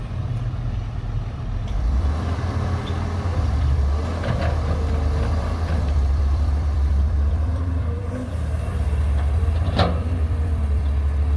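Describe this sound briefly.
Caterpillar 320C excavator's diesel engine running steadily under working load as it digs and swings dirt, a deep continuous drone whose tone shifts as the hydraulics work, with a dump truck's engine running alongside.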